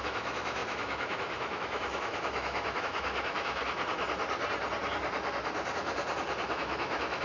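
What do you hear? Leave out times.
Double-headed steam train, the vertical-boiler tram engine Lucie No 8 and an LNER J27 0-6-0, approaching.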